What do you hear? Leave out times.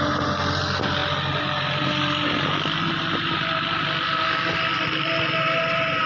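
Sonalika mini tractor's engine running steadily as it drives over spread straw.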